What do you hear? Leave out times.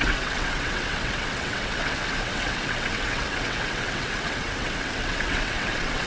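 River current rushing and lapping around a small inflatable pontoon boat, a steady faint wash with a low rumble.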